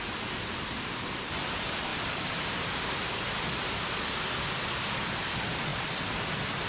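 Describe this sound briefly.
Waterfall: a steady rush of falling water.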